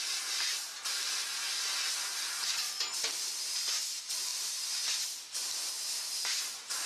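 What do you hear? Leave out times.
3 kW fiber laser cutter cutting 3 mm stainless steel sheet: a steady high hiss of the assist-gas jet at the cutting head as it cuts a series of small holes.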